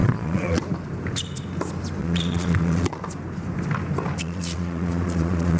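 Tennis rally on a hard court: several sharp racket strikes and ball bounces a second or so apart, over a steady low background hum.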